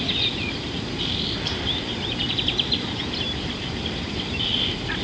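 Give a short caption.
Small birds chirping and trilling in a dense, continuous high-pitched chorus over a steady low background hiss.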